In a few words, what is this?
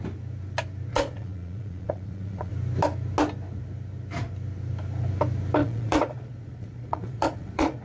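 hand tools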